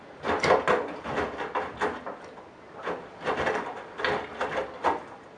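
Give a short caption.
Candy GrandO Simply-Fi front-loading washing machine tumbling a load of wet baby clothes during a wash or rinse: irregular swishing, sloshing and soft thuds as the laundry drops in the turning drum, with a few brief lulls.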